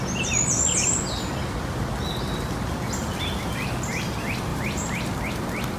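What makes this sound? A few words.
birds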